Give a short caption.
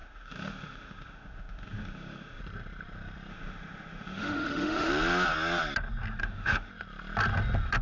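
Pit bike engine running under way over rough ground.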